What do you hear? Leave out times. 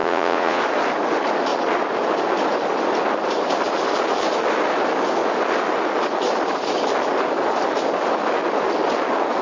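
A train running along the track, heard from a carriage window: a steady rolling rush with occasional clicks of the wheels over the rails.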